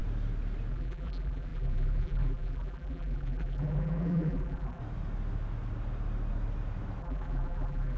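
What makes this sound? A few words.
engine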